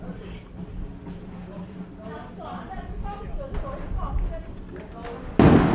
Fireworks sound, On the streets of a small village
Zoom H6 MS
Changhua County, Taiwan